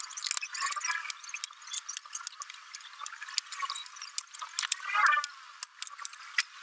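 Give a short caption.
Plastic orchid pots handled while a soldering iron melts holes in them: many small sharp clicks and crackles, with brief snatches of a thin, high-pitched voice. The sound is tinny, with no low end at all.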